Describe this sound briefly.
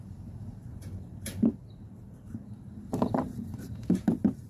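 Small wooden blocks and a wooden board handled: scattered sharp knocks and clacks of wood on wood.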